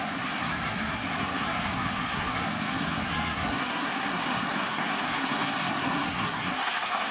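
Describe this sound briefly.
Diesel engine of a Shantui crawler bulldozer running hard under load as it pushes rock and soil, with a steady whine above the engine note.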